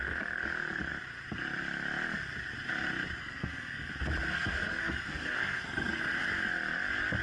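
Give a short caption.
Off-road dirt bike engine running under changing throttle while riding a rough trail, recorded from a camera on the bike or rider, with knocks and clatter as the bike goes over bumps.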